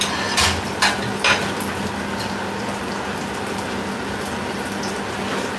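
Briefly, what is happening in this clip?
Cookware clattering.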